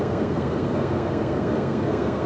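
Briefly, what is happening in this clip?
Steady drone of aircraft engines in flight, with a constant low hum.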